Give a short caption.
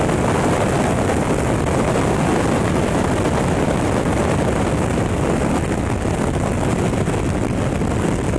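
Honda CTX1300 V4 motorcycle riding at a steady cruise, heard mostly as a constant wind rush over the camera microphone with the engine and road noise beneath it.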